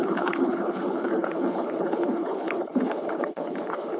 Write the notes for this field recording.
hydrophones & stereo microphone